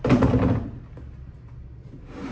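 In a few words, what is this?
pouring rice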